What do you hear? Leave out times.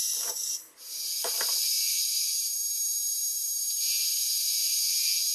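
Small benchtop metal lathe running, heard as a steady high hiss with faint thin whining tones, changing abruptly several times.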